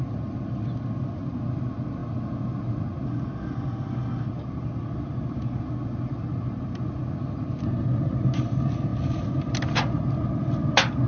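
Steady low rumble, a little louder about two-thirds of the way through. A few light clicks and one sharper knock near the end come as an aluminium foil loaf pan is tipped and lifted off a meat loaf on metal smoker grates.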